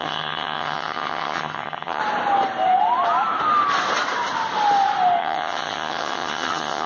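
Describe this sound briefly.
A siren wailing in long, slow sweeps.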